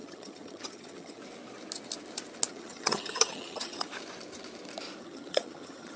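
Small clicks and taps of a 9-volt battery being snapped onto a transistor clock radio's battery clip and pressed into its compartment, with a cluster of clicks about two and a half seconds in and a single sharper click near the end.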